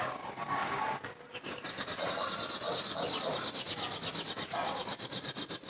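A bird trilling high and fast for about four seconds, starting about one and a half seconds in, over faint talking-like sounds.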